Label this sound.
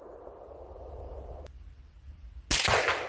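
rifle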